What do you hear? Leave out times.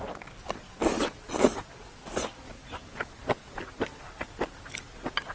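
A person chewing food close to a clip-on microphone: a steady run of small wet mouth clicks and crunches.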